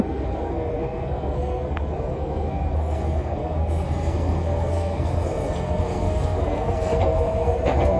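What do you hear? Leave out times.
E231 series electric train heard from inside the passenger car as it pulls away from a station: a motor whine climbs slowly in pitch as the train gathers speed, over a steady running rumble.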